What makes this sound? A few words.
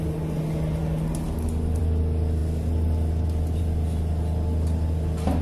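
machine hum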